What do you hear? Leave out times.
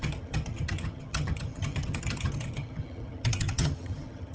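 Typing on a computer keyboard: irregular runs of key clicks.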